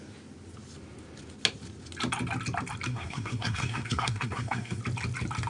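A paintbrush being swished and scrubbed in a water cup to rinse out acrylic paint: a single click just under one and a half seconds in, then a rapid run of sloshing, scrubbing strokes.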